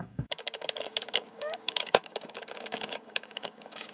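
Rapid, uneven clicking of a ratcheting driver turning out T20 Torx bolts inside a car side-mirror housing, with a few sharper clicks.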